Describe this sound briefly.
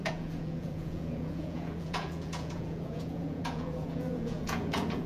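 Scattered sharp clicks of carrom strikers and coins on wooden carrom boards, a dozen or so spread irregularly, over a steady low electrical hum.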